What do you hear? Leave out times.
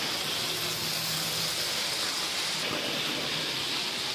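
Electric model trains running on a layout's track: a steady whirr of small motors and wheels on rail.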